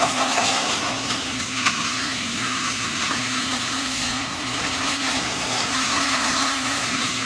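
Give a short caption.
Motor of a battery-powered Thomas & Friends TrackMaster Skarloey toy engine, whirring steadily as it runs along plastic track pulling its trucks.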